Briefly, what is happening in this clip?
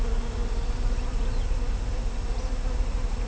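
An insect buzzing with a steady, slightly wavering hum over a low rumble.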